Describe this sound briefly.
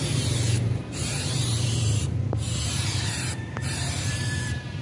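Aerosol spray can hissing as it is sprayed over a framed canvas painting, in long sprays with brief breaks.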